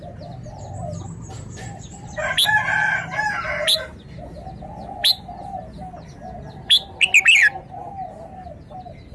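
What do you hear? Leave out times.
Red-whiskered bulbul singing.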